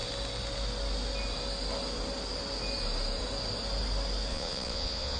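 Insects trilling in one steady, unbroken high note, with a faint steady lower hum underneath.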